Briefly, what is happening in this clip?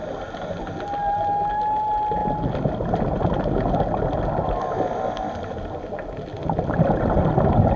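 Whale calls heard underwater.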